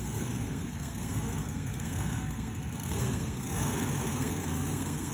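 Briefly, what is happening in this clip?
Monster truck engine running and revving in an indoor arena, the noise rising and falling.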